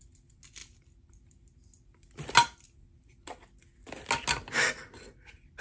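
A few sharp clicks and knocks of small makeup items being handled, then a loud single sneeze near the end.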